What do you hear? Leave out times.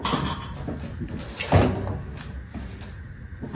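A long steel pipe being shifted on concrete and set against a wooden beam, giving a few sharp knocks and clatters.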